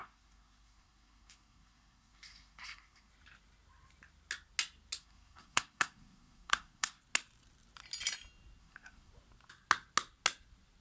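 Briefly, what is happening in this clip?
Walnuts being cracked with a hand-held stone on a tiled floor: about twenty irregular sharp knocks and cracks of breaking shell, with a couple of short crunching sounds.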